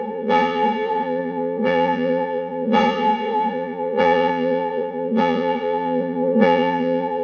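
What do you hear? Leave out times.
The parish church's small bell, swung and rung on its own and heard close up inside the belfry.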